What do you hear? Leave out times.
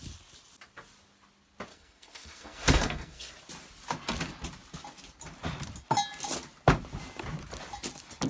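Boots stepping through deep snow: irregular crunching footsteps.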